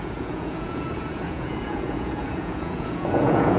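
Steady outdoor city traffic noise from the Las Vegas Strip, with a louder rushing swell starting about two and a half seconds in.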